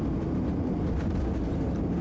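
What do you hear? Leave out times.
Airbus A319 cabin noise on final approach and landing: a steady, loud rush of engines and airflow heard from inside the cabin.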